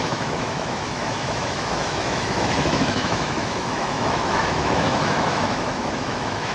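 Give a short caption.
Express train coaches passing at speed close by, their wheels clattering over the rail joints in a dense rush of noise.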